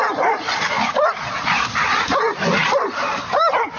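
Greater Swiss Mountain Dogs barking and yipping in rough play: a string of short calls that rise and fall, with one louder call near the end.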